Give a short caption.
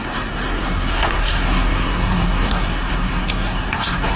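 Close-up chewing and mouth sounds of someone eating a spicy rice-noodle salad from a fork, with a few sharp clicks.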